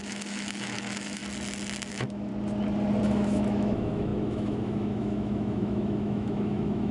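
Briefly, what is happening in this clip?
An AC arc welder stick-welding a steel post to a scrap steel plate.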